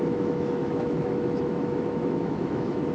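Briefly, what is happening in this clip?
Airbus A320 cabin noise in flight on approach: the steady roar of engines and airflow heard through the fuselage, with a constant droning hum.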